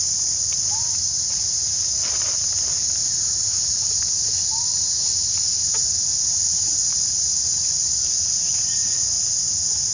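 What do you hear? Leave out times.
Steady, loud, high-pitched insect chorus. A few faint short chirps and light clicks come over it now and then.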